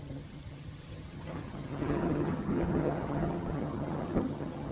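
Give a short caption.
Thunder rolling over a steady hiss of rain.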